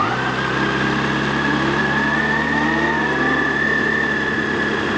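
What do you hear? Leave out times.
Yamaha FJR1300 sport-touring motorcycle's inline-four engine running at road speed, heard from on the bike with wind rush.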